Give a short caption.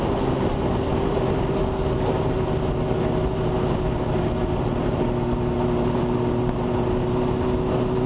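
A vehicle engine running steadily at road speed, with wind and road rumble on the microphone.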